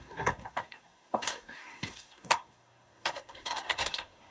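An interior door being opened: a series of clicks and knocks from the handle, latch and door, with one sharp click about halfway through. After it a low, steady hum sets in.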